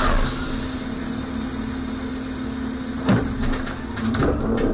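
Trolleybus standing still with a steady electrical hum and low rumble, and a single knock about three seconds in.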